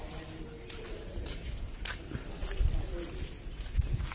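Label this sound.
voices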